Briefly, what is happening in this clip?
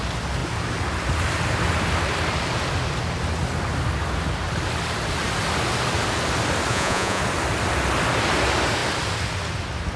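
Small waves breaking and washing up a sandy beach.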